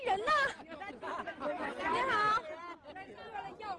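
Speech: several people talking, with crowd chatter around them.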